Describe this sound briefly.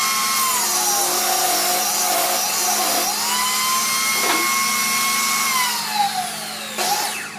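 Portable table saw running with a high motor whine that sags in pitch several times as boards are pushed through the blade.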